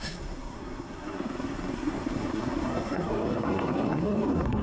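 Motorcycle engine running while the bike is ridden along a road, with a short click about a quarter second in and the sound growing louder in the second half.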